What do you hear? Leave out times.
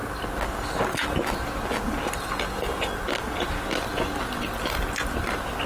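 Close-miked chewing and crunching of crispy lechon belly, roast pork with crackling skin.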